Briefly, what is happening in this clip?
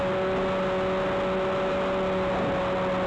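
A model airplane's motor runs very loud and close, heard from a camera strapped to the plane's nose, under a haze of airflow noise.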